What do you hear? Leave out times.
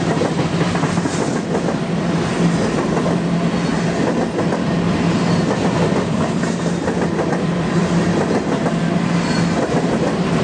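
Freight train's covered hopper cars rolling steadily past at close range: the continuous rumble of steel wheels on the rails with a clickety-clack over the rail joints.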